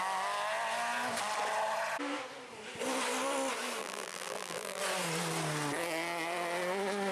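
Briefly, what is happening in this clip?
Rally cars at speed one after another, engines revving hard. The pitch climbs as each car accelerates and falls away as it lifts and shifts down for corners.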